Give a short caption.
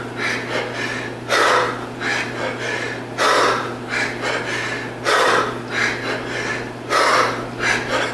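A man breathing hard through kettlebell swings with a 40 kg kettlebell.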